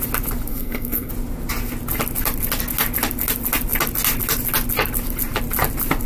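A deck of tarot cards being shuffled by hand: a rapid, irregular run of soft card clicks and flaps, several a second, over a faint steady hum.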